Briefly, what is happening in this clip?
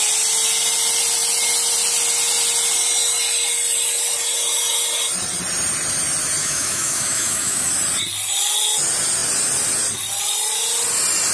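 Angle grinder with a cutting disc cutting through the rusted sheet steel of a vintage Vespa's lower body panel.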